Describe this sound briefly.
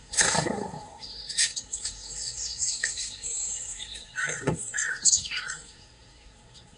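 Small songbirds chirping and calling in short, scattered notes and brief trills, played faintly through a television's speakers.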